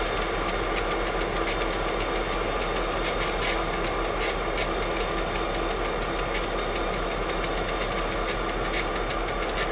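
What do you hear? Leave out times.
EMD SD40 locomotive's 16-cylinder two-stroke diesel idling steadily while stopped, with scattered faint clicks over it.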